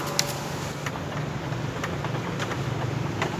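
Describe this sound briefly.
A steady low motor hum, like an engine idling.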